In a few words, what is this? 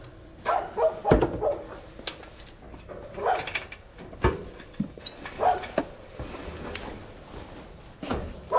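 dog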